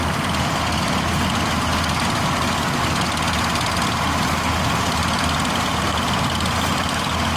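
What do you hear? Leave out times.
Crop Star NSG 930 combine harvester running at work, cutting and threshing paddy: a steady, loud machine drone, with a higher hiss that swells and fades a few times.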